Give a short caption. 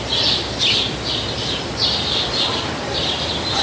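Small birds chirping.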